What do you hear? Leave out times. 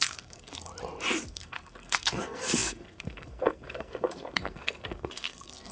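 Close-miked eating of Spam dipped in cheese sauce: biting and chewing.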